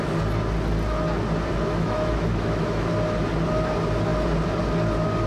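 Amphibious tour bus's engine running steadily under throttle as the vehicle gets ready to drive out of the river onto land. A thin whine comes and goes over the drone.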